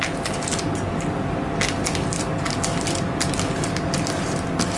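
A fork cutting smoked salmon against its thin plastic packaging tray: irregular clicks and crackles of the plastic as the fork presses and scrapes through the fish.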